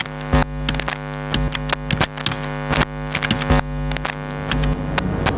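Electrical buzzing hum overlaid with irregular crackling clicks, growing steadily louder and breaking into a hiss of static near the end.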